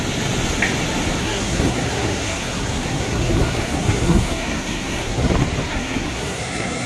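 Typhoon wind and storm waves breaking against a concrete seawall: a continuous rushing noise that swells louder now and then as waves hit.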